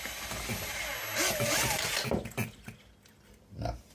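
Miniature Baker Monitor hit-and-miss petrol engine spluttering: a rising hiss breaks into a few irregular pops about two seconds in, then dies away. The engine is running badly and cutting out.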